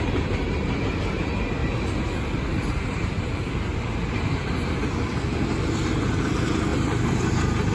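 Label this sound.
vehicle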